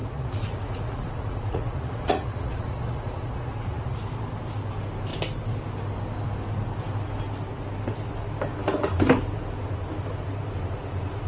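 Light clicks and taps of chopsticks handling meatballs and an air fryer basket, over a steady low hum. A short clatter of knocks comes about nine seconds in.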